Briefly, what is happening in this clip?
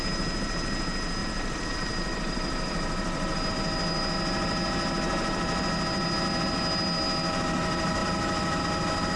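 Tour helicopter in flight, heard from on board: a steady, loud rotor and engine rumble with several constant high whining tones over it.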